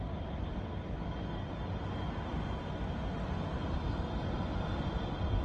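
Diesel locomotives of an approaching train: a steady low engine rumble, growing slowly louder.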